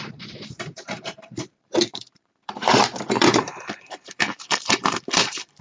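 Trading-card packs being torn open and cards handled: crinkling wrapper and a quick, irregular run of short snaps and flicks, growing louder and busier about halfway through.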